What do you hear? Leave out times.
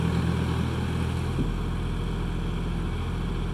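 Sonalika tractor's diesel engine running while pulling a rotary tiller through mud.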